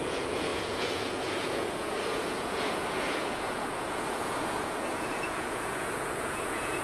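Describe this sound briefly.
Loud, steady jet noise from the four Engine Alliance GP7200 turbofans of an Airbus A380-861 passing low overhead on final approach.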